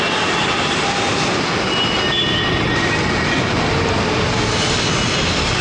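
Jet airliner engines at taxi power, heard from afar as a steady rumble and hiss that grows slightly fuller about halfway through.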